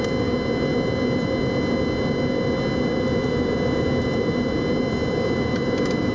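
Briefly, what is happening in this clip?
Cockpit noise of the Antonov An-225 Mriya in flight: a steady rush of airflow and its six D-18T turbofan engines, with thin, steady whining tones above it.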